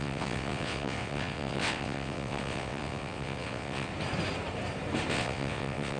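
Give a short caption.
Passenger coach wheels rolling over the track, heard from the coach window: a steady rumble with irregular sharp clicks and clunks as the wheels cross rail joints and points.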